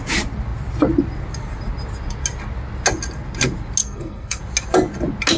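Irregular light metallic clicks and clinks, about seven in all and the loudest about a second in and near the end, from metal engine parts being handled by hand as the water pump assembly and pulley hub are fitted to a diesel engine block.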